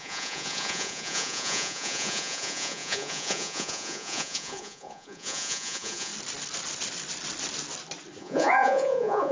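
Rustling and crinkling, broken by a short pause in the middle, then near the end a brief whine from a small dog, falling in pitch, as it waits to be given food.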